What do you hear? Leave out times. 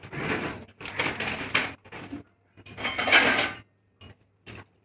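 Pasta and a steel spoon clattering and scraping in an aluminium kadai, in a string of short separate bursts with brief silent gaps between.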